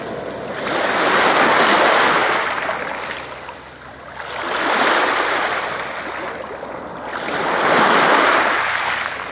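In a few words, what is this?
sea waves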